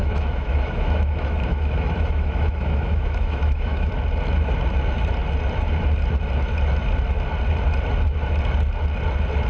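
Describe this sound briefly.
Steady wind buffeting and deep road rumble picked up by a camera on a road bike's handlebars while riding on tarmac.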